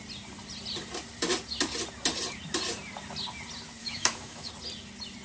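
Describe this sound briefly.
Kitchen knife cutting around the stem of a red bell pepper on a wooden board: a handful of sharp, crisp cracks as the blade breaks through the pepper's flesh.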